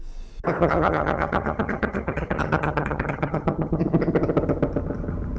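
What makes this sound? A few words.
alarm clock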